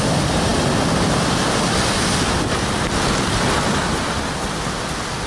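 Ocean surf breaking and washing over a rocky shoreline ledge, the foam surging in close. It swells to its loudest about half a second in, then eases.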